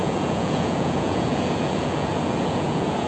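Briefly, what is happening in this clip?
Steady hum of city traffic mixed with wind, an even noise with no distinct events standing out.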